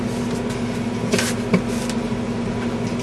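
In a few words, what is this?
rolling pin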